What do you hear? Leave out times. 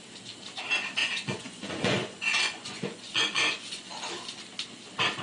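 Cats play-fighting on a wooden floor.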